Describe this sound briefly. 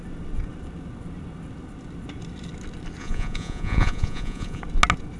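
Airliner cabin noise in flight, a steady low drone, broken by sharp clicks and knocks.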